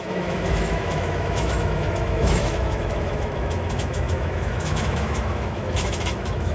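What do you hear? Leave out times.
Scania DC9 9.0-litre five-cylinder diesel of a Scania N94UB bus, heard from inside the cabin, pulling under load through its ZF Ecomat five-speed automatic gearbox.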